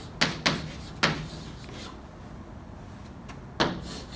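Chalk tapping and scratching on a chalkboard as words are written: four sharp taps in the first second and a half, then a single tap near the end.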